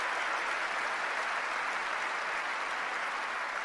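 Audience applauding, slowly fading.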